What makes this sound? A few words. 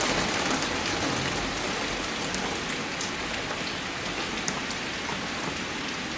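rain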